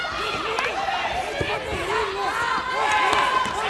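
Many voices shouting and calling out over one another, with a few sharp slaps of strikes landing in a full-contact karate bout.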